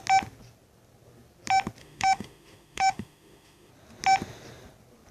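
Flip phone keypad beeps as its navigation keys are pressed through the menus: seven short beeps of one pitch, three in quick succession, then four spaced further apart.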